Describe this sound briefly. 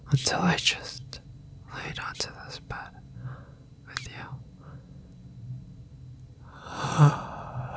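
A man whispering in short, breathy phrases.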